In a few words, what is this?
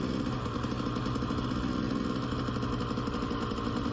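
dirt bike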